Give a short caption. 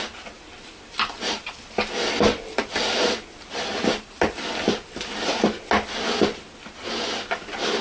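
Hands working soft, sticky bread dough in a plastic bowl: irregular wet squelches and rustles, with a few sharp knocks.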